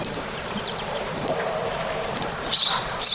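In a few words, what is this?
rooster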